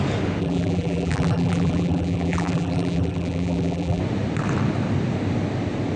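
Basketballs bouncing on a wooden gym floor and striking the backboard and rim: about five irregular sharp thuds that echo in the hall, over steady background noise.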